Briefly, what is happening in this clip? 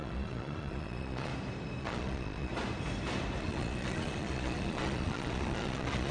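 R142 subway train moving along the elevated tracks.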